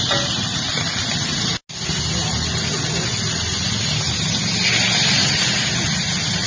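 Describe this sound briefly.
Blue crabs sizzling in hot oil and seasoning in a wok.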